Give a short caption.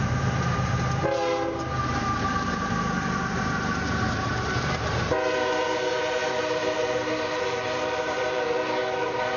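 Diesel locomotive air horn of a GE ES44AC-led empty coal train sounding the grade-crossing signal: two long blasts, one short, one long, over the diesel engines working as the train picks up speed.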